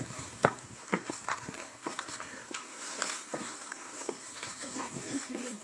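Footsteps on weathered wooden outdoor stairs and deck boards, a hollow knock about every half second.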